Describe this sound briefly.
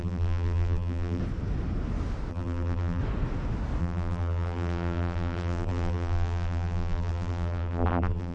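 Wind rushing and buffeting over the microphone of an unpowered paraglider in flight, a steady heavy rumble.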